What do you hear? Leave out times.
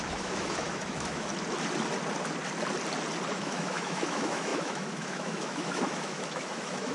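Creek water rushing over a shallow riffle, a steady hiss.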